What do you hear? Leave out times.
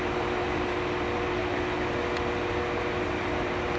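Steady drone of a train approaching slowly over station track, with a constant hum on two steady notes.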